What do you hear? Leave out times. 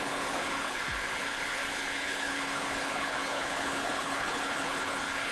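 Handheld electric heat gun running steadily: a constant rush of blown air with a steady low hum. It is heating the edge of paint protection film on a car door so the lifted film can be pressed down and sealed.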